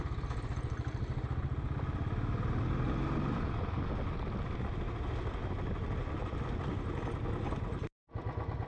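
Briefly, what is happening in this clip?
Royal Enfield motorcycle engine running under way with an even, pulsing exhaust beat.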